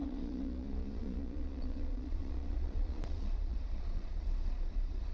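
An automatic car wash running over a car, heard from inside the cabin: a steady, pulsing low rumble under rushing water spray, with one faint click about midway.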